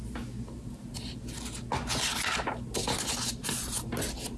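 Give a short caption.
Paper pages of a large picture book being turned by hand, rustling and flapping.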